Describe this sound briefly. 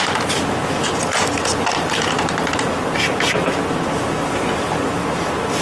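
Pastel sticks clicking and clacking against one another in their box as one is picked out.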